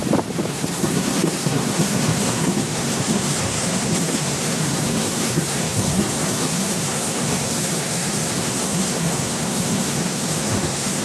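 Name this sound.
wind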